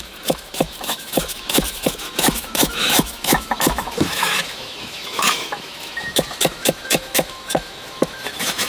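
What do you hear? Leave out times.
Chinese cleaver chopping on a thick wooden chopping block.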